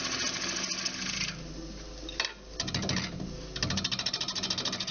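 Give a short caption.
Gouge cutting a spinning bowl blank of wet cherry wood on a wood lathe: a steady scraping hiss of the cut while rough-turning, broken by several short pauses as the tool comes off the wood.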